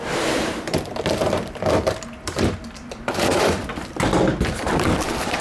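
Cardboard box of a flat-packed metal shelving unit being pulled open and unpacked: rustling and tearing cardboard with repeated sharp knocks and clatter as the packed parts are handled.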